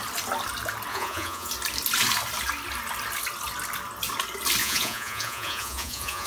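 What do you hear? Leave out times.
Bathroom tap running into a sink, with irregular splashes as water is scooped up and rinsed off the face.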